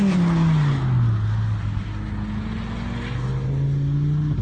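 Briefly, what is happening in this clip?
Audi R8's V10 engine at full speed passing close by.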